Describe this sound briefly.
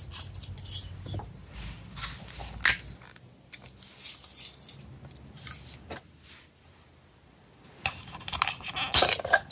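Hard plastic containers being handled and tapped: scattered sharp clicks and knocks in short clusters, with quiet gaps between.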